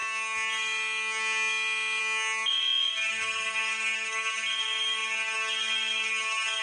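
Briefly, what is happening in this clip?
Simplex fire alarm horns sounding in general alarm after a manual pull station is pulled: a loud, steady buzzing horn tone.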